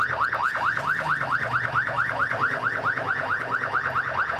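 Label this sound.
siren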